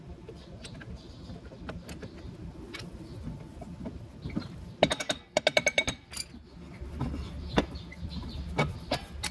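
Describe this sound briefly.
Metal clicking and scraping from a golf cart's drum brake being adjusted by hand: a screwdriver works the shoe adjuster through the backing plate and the brake drum is turned against the shoes. The clicks are scattered.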